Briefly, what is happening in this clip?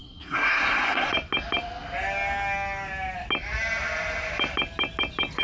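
Farm animals bleating in a string of calls, some with a rapid fluttering pulse.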